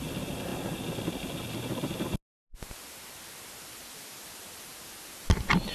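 Steady low hiss of background noise on the microphone, broken by an abrupt cut to silence about two seconds in. A loud low bump follows and fades away over about a second, then fainter hiss, with a sharp click near the end.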